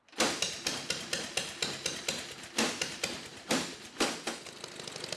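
Hammering: a quick, irregular run of sharp blows, a few of them much louder than the rest. Near the end a faster, even pulsing starts up.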